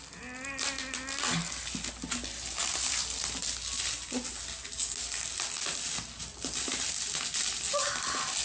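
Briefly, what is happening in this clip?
Plastic bubble wrap crinkling and crackling as it is handled, squeezed and pulled off a boxed item, with a dense run of small irregular crackles.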